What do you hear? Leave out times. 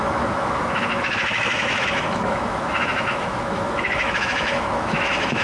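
Eurasian magpies chattering: about five short bursts of fast, harsh rattling calls.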